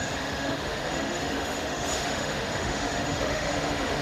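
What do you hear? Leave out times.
Class 66 diesel locomotive's two-stroke EMD V12 engine approaching slowly.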